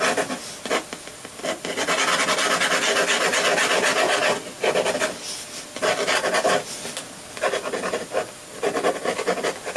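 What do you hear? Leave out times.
Fountain pen nib scratching across textured watercolor paper in quick sketching strokes.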